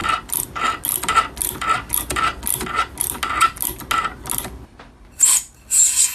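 Ratchet tap wrench clicking about four times a second as a tap is worked by hand into a drilled hole in a steel part, stopping about four and a half seconds in. Near the end, a plastic packet crinkles as it is handled.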